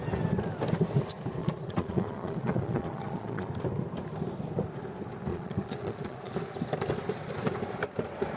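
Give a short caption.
Steady, noisy mechanical rumble of a chairlift ride, with scattered light clicks and knocks.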